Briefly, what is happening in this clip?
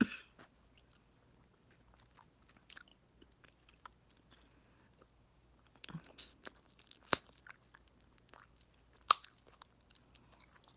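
Close-miked chewing of gum with frequent sharp, irregular snaps and pops of the gum.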